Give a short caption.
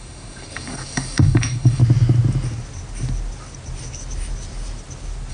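Small metal parts handled on an engine crankshaft.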